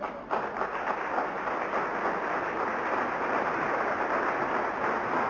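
Theatre audience applauding: a few scattered claps at first, then full, steady applause from just under half a second in.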